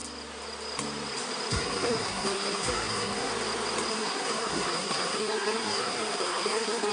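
Honeybees buzzing in numbers around the hive entrances, a steady dense hum that swells about a second in, with now and then a single bee's buzz falling in pitch as it flies close past.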